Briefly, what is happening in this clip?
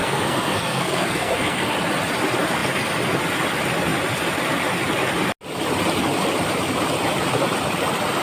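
Rushing stream water pouring over rocks in a small cascade: a steady, full splashing hiss.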